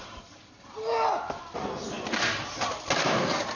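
A brief vocal exclamation about a second in, then two sharp knocks of a skateboard hitting concrete, the second the louder.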